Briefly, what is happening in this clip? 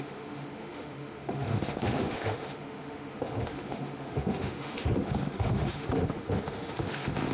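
Knife cutting through packing tape on a cardboard box, with irregular scraping, tearing and crackling of tape and cardboard as the box top is worked open. A faint steady hum runs underneath.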